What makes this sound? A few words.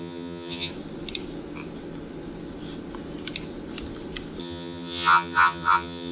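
computer mouse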